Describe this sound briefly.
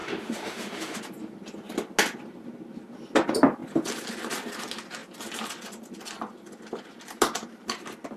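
Crumpled paper rustling and crackling as it is handled and pressed over a chicken-wire frame, with scattered sharper clicks.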